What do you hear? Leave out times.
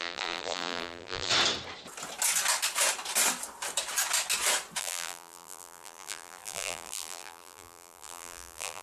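Nerf foam-dart blaster being worked and fired over and over.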